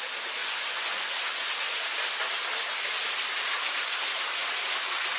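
Steady rush and splash of water falling into a koi pond beneath a rockery.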